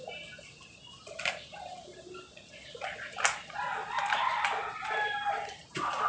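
A rooster crowing once, a call of about two seconds starting some three and a half seconds in. A few sharp clicks come before and after it.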